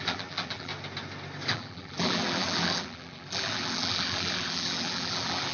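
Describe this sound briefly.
Tractor-driven Hasatsan DP 700 wood chipper running over the tractor engine's steady drone.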